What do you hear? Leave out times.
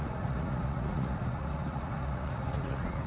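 Steady low rumble of a subway train moving past on the adjacent track, heard from inside a subway car standing at the platform.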